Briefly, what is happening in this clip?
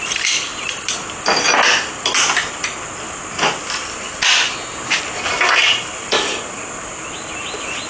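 Scattered sharp metal clinks and knocks as steel armor plates, locking pliers and a tap and tap handle are handled on a steel workbench during hand-threading of holes. A steady high insect buzz runs behind them.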